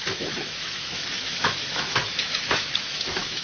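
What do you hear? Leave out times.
Soft-boiled egg peeling machine running: a steady hiss with frequent, irregular clicks and knocks throughout.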